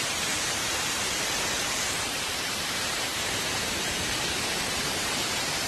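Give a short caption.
Compressed air blasting out of an electric locomotive's main reservoir drain valve.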